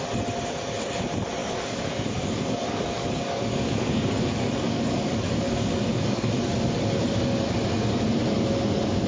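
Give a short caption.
Steady jet-aircraft turbine noise: a constant loud rush with a steady whine on top.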